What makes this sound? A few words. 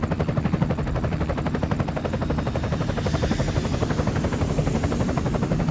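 pulsing sound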